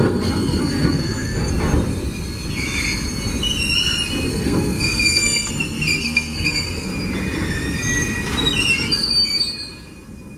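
Train wheels rumbling on the rails, with high-pitched squeals of steel wheels on rail coming and going. The sound fades near the end and then cuts off to silence.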